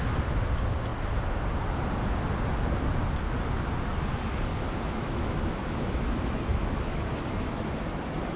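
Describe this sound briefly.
Steady road noise of a car driving in city traffic: a low rumble of engine and tyres with a hiss of traffic, no distinct horns or knocks standing out.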